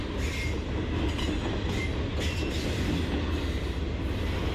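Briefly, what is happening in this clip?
Norfolk Southern freight train's cars rolling on the rails: a loud, steady rumble with wheels clattering over the track.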